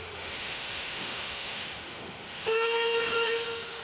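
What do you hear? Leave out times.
Steam locomotive hissing steam.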